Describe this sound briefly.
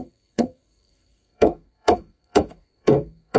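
Machete chopping into green bamboo poles to cut notches in their ends.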